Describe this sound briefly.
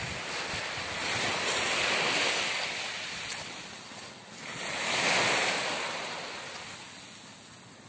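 Small waves breaking and washing up a pebbly beach.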